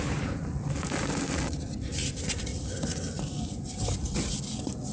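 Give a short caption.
Soft grey dirt crumbling in squeezing hands: clumps breaking apart with an irregular crackle, and crumbs and grains pattering back onto the heap.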